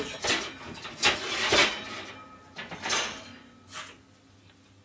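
Kitchen clatter: about five sharp knocks and bangs of dishes and a door or drawer being handled, loudest in the first two seconds. A low steady hum sets in underneath after about two seconds.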